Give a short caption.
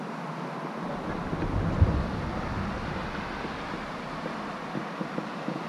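Wind buffeting the microphone over a steady hiss.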